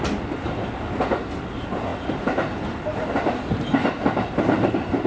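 JR 207 series 900 electric commuter train running, heard from inside the cab: a steady rolling rumble with irregular clacks and knocks as the wheels cross rail joints and points.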